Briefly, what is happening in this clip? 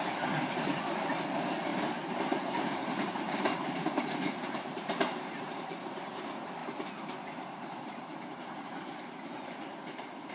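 Container freight train's wagons rolling away over the rails, rumbling and clattering over the rail joints as the sound slowly fades.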